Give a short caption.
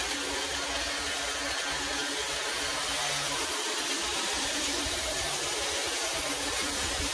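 Pole hedge trimmer running steadily, its cutter bar trimming an overgrown shrub.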